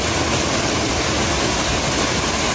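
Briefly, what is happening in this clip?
Small river waterfall pouring over rocks into a pool: a loud, steady rush of whitewater.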